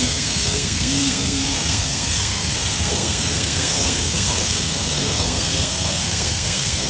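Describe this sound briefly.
Paint spray gun hissing steadily as it sprays chrome paint onto a motorcycle body part.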